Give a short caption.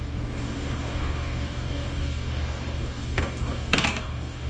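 Steady low hum under scattered light clicks and knocks as fishing gear, a landing net and a lip grip, is handled in a small inflatable boat.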